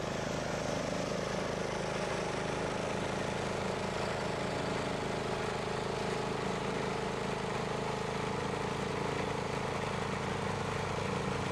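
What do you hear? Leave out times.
Briggs & Stratton 344 cc petrol engine of a PANTER FD-344-HG self-propelled high-grass mower running steadily under load while its mulching blades cut tall grass.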